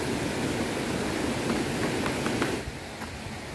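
Rocky stream rushing under a footbridge, a steady noise with a few faint clicks in it; about two and a half seconds in it drops away, leaving a quieter hiss.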